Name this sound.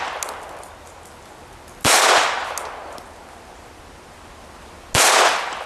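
pistol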